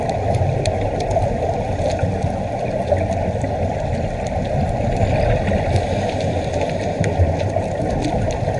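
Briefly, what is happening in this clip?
Muffled underwater sound through a GoPro's waterproof housing: a steady low rumble of water with scuba divers' exhaled bubbles gurgling, and a few sharp clicks.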